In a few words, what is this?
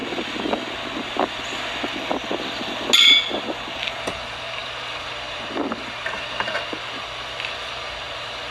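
horseshoe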